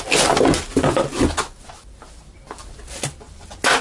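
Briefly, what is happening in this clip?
Clear plastic wrap crinkling, rustling and tearing as gloved hands pull it off a boxed machine, with cardboard packaging shifting. Irregular crackles throughout.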